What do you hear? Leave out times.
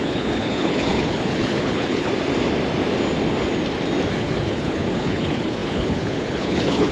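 Gulf surf breaking and washing against a granite rock jetty in a steady rush, with wind buffeting the microphone.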